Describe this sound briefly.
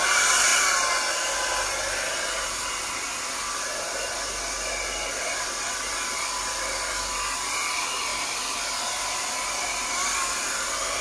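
Handheld hair dryer blowing steadily, drying a kitten's fur.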